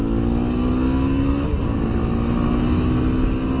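Yamaha dual-sport motorcycle engine accelerating hard to pass a car, its pitch rising, then an upshift about one and a half seconds in, after which it pulls on at a lower pitch. A steady wind rumble on the rider's microphone runs underneath.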